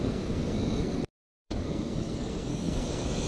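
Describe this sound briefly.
Ocean surf washing and breaking over and around intertidal rocks, with wind buffeting the microphone.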